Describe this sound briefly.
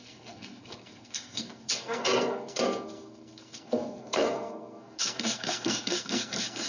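Scrubbing grime out of the grooves around a washing machine's lid: a few scattered scrapes.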